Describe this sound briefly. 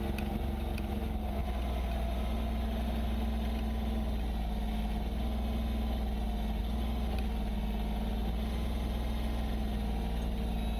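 Massey Ferguson 1020 tractor's diesel engine running steadily, heard up close from the driver's seat.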